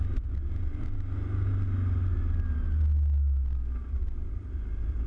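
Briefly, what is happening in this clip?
Toyota Hilux Vigo pickup driving over soft sand dunes, heard from the hood-mounted camera: a loud, continuous low rumble, with a faint whine that rises and falls several times as the engine works.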